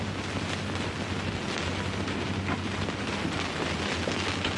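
Steady hiss with a low hum and scattered crackles, the surface noise of a worn 1940s film soundtrack, with no dialogue over it.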